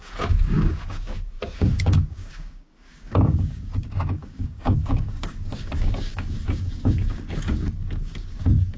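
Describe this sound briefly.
Screwdriver backing screws out of the bottom of a 1973 GMC truck's door panel: irregular clicks, scrapes and knocks of metal on screws and panel.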